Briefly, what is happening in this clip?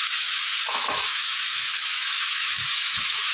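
Onion, ginger-garlic paste, yogurt and chopped tomato sizzling in hot oil on a large flat tawa, with a slotted spatula stirring and scraping through the mix. The sizzle is a steady hiss, with short knocks of the spatula against the pan.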